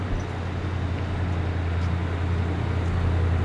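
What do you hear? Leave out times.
Steady low V8 engine note from an approaching car, which looks to be a Ford XY Falcon GT, growing slowly louder as it nears.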